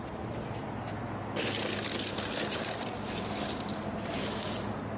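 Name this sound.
plastic bags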